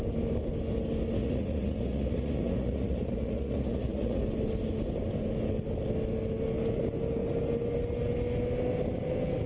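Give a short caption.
Wind rushing over the camera microphone of a moving Suzuki Bandit motorcycle, with the hum of its inline-four engine underneath as a steady tone.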